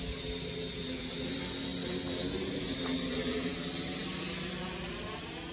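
Multirotor drone hovering in flight, its motors and propellers giving a steady hum with several held tones over a rushing hiss.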